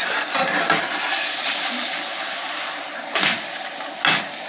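Pancake batter sizzling steadily in a hot skillet, with a few sharp clicks of a spatula against the pan; the loudest click comes near the end.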